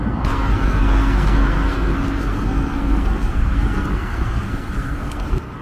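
Street noise from road traffic going by on a wide city road.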